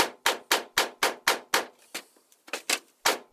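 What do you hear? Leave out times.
Hammer tapping a new bearing into a scooter wheel's hub.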